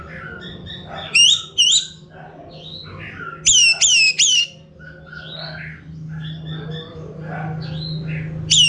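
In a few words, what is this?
thrush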